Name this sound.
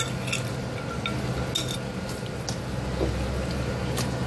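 fork on plate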